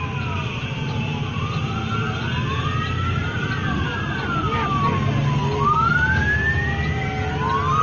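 Several police escort sirens wailing, each rising and falling slowly and overlapping out of step with the others, over a low rumble of motorcycle and vehicle engines.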